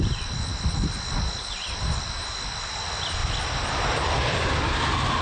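Wind buffeting the microphone, strongest in a gust at the start, over a steady high insect drone; in the last two seconds a vehicle on the road above grows louder as it approaches.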